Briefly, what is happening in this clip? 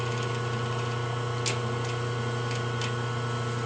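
A motorcycle starter armature being fitted into a lathe's three-jaw chuck: a few light metal clicks and knocks.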